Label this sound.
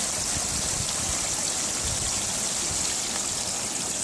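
pond filter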